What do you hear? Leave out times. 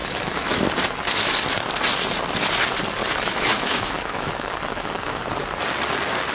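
Steady rain falling, heard from under shelter.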